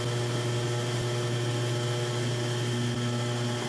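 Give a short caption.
A drill press running steadily as it bores through a stack of tempered hardboard blanks.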